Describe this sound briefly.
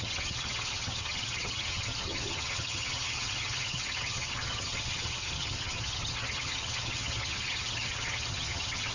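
Beef steak bites sizzling in hot oil in a skillet: a steady frying hiss with a few faint clicks.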